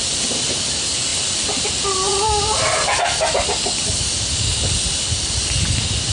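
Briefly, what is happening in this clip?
A chicken clucking.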